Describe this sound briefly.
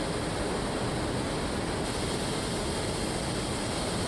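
Steady rushing air noise of a robotic car-body paint booth.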